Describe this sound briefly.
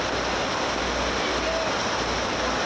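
Steady, even outdoor background hiss with no distinct sounds standing out.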